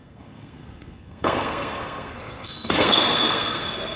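Badminton rally: sharp racket hits on the shuttlecock, one about one and a half seconds in and another about three seconds in, each ringing out in the echoing hall, with high squeaks of shoes on the court floor around the second hit.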